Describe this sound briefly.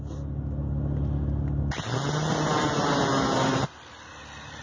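Angle grinder with a thin cut-off wheel cutting through sheet-steel floor pan, its high whine wavering and sagging in pitch as the wheel loads up in the cut.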